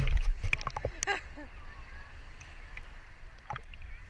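Shallow ocean surf washing around a camera at the waterline, with water sloshing and buffeting against the housing. It is loudest in the first second, then settles into a steady wash of small waves.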